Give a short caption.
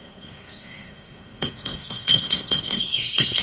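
Peeled boiled eggs and shell handled on a steel plate.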